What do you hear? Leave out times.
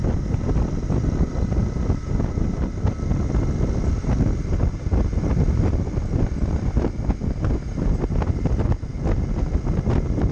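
Royal Enfield Interceptor 650 parallel-twin riding at a steady cruise, its engine running under heavy wind rush buffeting the microphone. The level stays even throughout, with no gear changes or revving.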